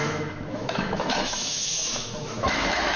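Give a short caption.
A conventional barbell deadlift.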